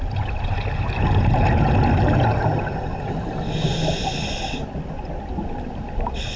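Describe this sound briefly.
A scuba diver breathing through a regulator, recorded underwater.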